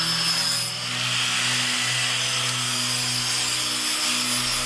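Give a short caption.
Angle grinder grinding the edge of a steel plate.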